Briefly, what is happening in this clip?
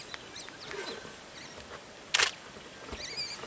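African wild dogs twittering in short high chirps, mostly the excited puppy, as they feed on a carcass, with sharp clicks and crackles.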